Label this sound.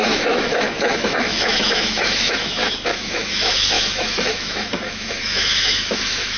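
steam locomotive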